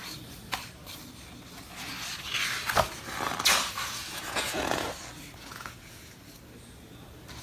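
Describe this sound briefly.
Pages of a large printed booklet being turned by hand: paper rustling and swishing, with a few sharp flicks.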